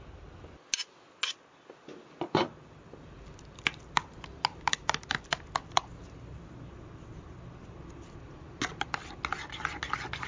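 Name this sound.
knife chopping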